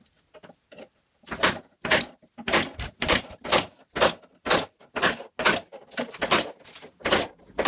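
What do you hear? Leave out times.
Hammer tapping a centre punch into a square metal pipe, marking the hole spots for drilling.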